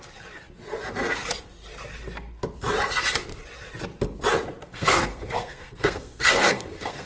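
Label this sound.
hand plane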